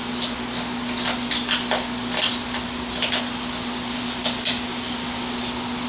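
A blue jay's claws clicking on a hard floor as it hops in, a series of light, irregular taps, a few close together, then a pause and two sharper ones near the end, over a steady low hum.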